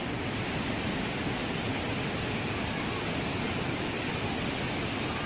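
Mountain gorge stream rushing and splashing down a whitewater cascade over boulders: a loud, steady rush of water without a break.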